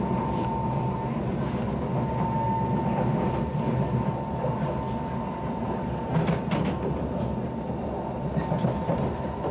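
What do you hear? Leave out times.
SMRT C151 (Kawasaki Heavy Industries) metro train heard from inside the car while running at speed: steady rumble of the wheels on the rails under a steady traction-motor whine, a motor sound said to resemble the C651 trains.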